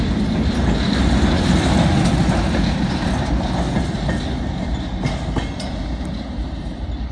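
Freight train's cars rolling past close by, steel wheels rumbling on the rails, with a few sharp clicks over the rail joints; the sound fades steadily in the second half as the end of the train passes and rolls away.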